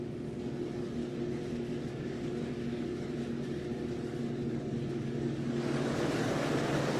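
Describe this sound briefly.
Claas Jaguar 860 forage harvester working under load while chopping standing maize, heard from inside the cab: a steady, loud machine drone with several steady hum tones.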